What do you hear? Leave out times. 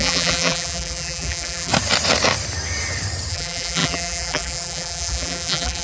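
Hoe blade striking and chopping into earth in irregular knocks, some in quick runs of two or three, as a pit is dug by hand. Faint bird chirps and a steady insect drone sit behind the strikes.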